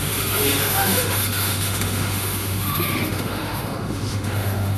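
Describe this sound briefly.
RC rock crawler's brushless electric motor whining, its pitch rising and falling with the throttle as it crawls over the wooden obstacles, over a steady low hum and background voices.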